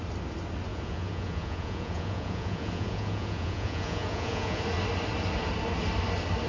Kopli, Tallinn, Estonia - First snowflakes
I managed to capture first snowflakes hitting the metal roof. I accidentally noticed, it was snowing outside, so decided to try recording the snowflakes. I used Tascam DR-40 portable recorder (Capsules were set to X-Y stereo configuration) and cleaned my recording with Audacity native noise reduction plugin. Recording was done from my 4th floor window.